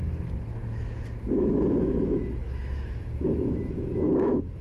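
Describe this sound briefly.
Low, steady rumble of a motor vehicle running nearby.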